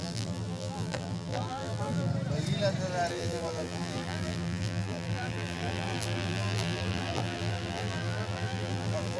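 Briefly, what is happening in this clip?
Heavy knife chopping through mubara (trevally) on a wooden chopping block: repeated sharp knocks at irregular intervals, heard over crowd chatter and a steady low hum.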